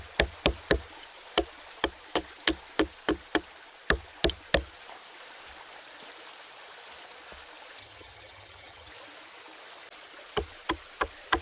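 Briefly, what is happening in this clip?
Hatchet chopping into a thin wooden stick resting on a log.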